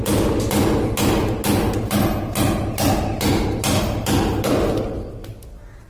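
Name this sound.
hammer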